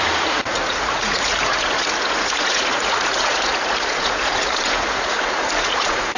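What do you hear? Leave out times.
Shallow river running over stones, a steady rush of water.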